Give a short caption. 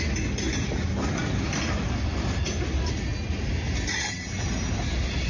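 Freight train gondola cars rolling past close by: a steady rumble of steel wheels on rail, with repeated clanks and clicks as the wheels cross rail joints.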